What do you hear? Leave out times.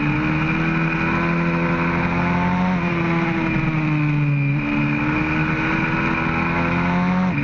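YCF 125cc four-stroke single-cylinder pit bike engine heard from on board at full racing pace: the pitch climbs under acceleration, drops sharply at each upshift, and falls away in longer glides when slowing for the corners.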